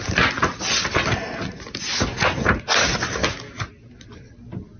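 Pages of a book being flipped and handled: a run of papery rustles and light taps that stops about four seconds in.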